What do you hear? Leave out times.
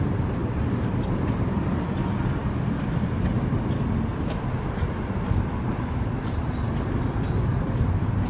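Outdoor forest-path ambience: a steady low rumble.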